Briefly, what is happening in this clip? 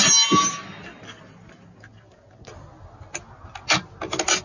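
Scoped Mosin–Nagant bolt-action rifle firing.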